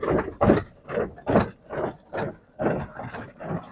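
Footsteps crunching through dry leaves and dirt at a steady walking pace, about two to three steps a second.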